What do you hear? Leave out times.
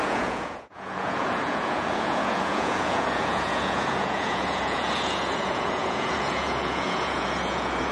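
Steady, dense highway traffic noise from trucks and cars passing at speed on a multi-lane toll road.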